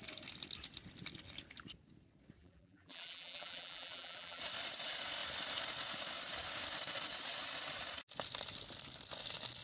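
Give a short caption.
Fish frying in hot oil in a wok, a dense steady sizzle.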